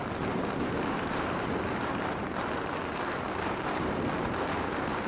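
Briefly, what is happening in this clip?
Fireworks and firecrackers going off across the city.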